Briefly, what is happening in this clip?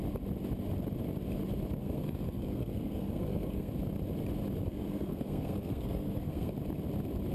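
Yamaha F150 four-stroke outboard running steadily at speed, pushing a Skeeter WX2000T tiller boat on plane. Its constant engine tone sits under a dense, loud rush of wind and water.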